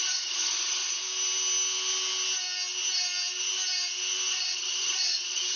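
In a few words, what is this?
rotary tool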